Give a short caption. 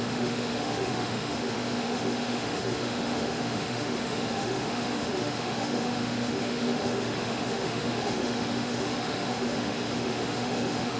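Laser engraver's exhaust and air-assist blowers running, a steady rush of air with a low hum and a faint high tone that pulses at a regular rhythm.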